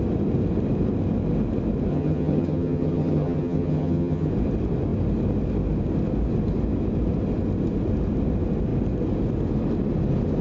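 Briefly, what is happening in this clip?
Jet airliner on its takeoff roll, heard from inside the cabin: a loud, steady engine roar with heavy low rumble, and a faint steady high whine above it.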